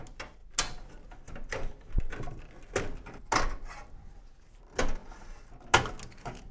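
Power and ribbon cable connectors being pulled loose inside a metal PC case: about seven separate sharp plastic clicks and knocks, with cable and sheet-metal handling noise between them.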